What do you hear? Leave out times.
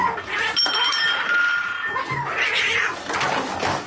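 Cats fighting. One long wavering yowl comes first.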